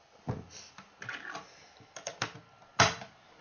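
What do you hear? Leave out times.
K'nex plastic pieces being pushed onto a white K'nex hub connector by hand: irregular sharp plastic clicks as they snap into place, with softer rustling and scraping of the pieces between.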